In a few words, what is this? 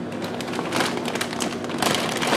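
noodles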